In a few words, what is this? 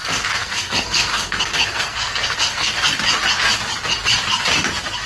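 dog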